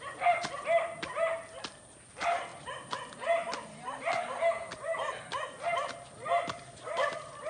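A dog barking repeatedly in a steady run of short barks, about two or three a second.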